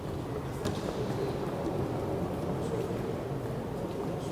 Brussels, Belgium - Listening in the Palais de Justice
Balcony inside the building, a nice listening situation. I simply placed 2 omni-directional Naiant X-X mics perhaps 2 feet apart on the balcony, and listened to how the peoples' footsteps - as they passed below - excited the resonances of the very echoey space.
België - Belgique - Belgien, European Union, 20 June, ~13:00